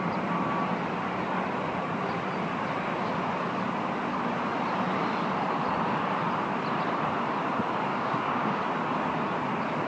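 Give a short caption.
Steady hum of distant road traffic heard from high above.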